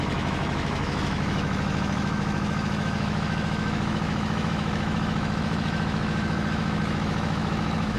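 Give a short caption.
Small tractor engine running steadily, its pitch dipping and recovering a few times.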